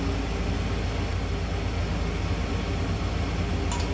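Steady whooshing drone of a running fan, with a low hum under it, and a light click about four seconds in.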